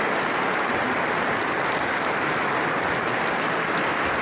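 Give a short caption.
Large audience applauding steadily: dense, unbroken clapping that neither swells nor fades.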